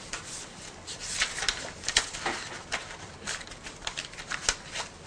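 Handwriting: faint, irregular scratching strokes of a pen or marker across a writing surface.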